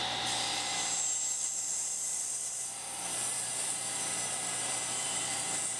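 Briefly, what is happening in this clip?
Cabinet table saw running steadily while wood boards are fed through the blade along the rip fence, ripping them into narrow strips.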